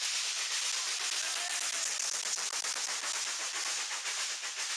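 Steam locomotive 60163 Tornado, a three-cylinder Peppercorn A1 Pacific, pulling its train away: a rapid, even run of sharp exhaust beats over a constant steam hiss.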